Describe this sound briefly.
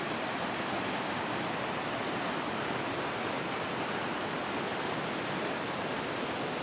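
Mountain stream rushing steadily over boulders, an even wash of water noise with no breaks.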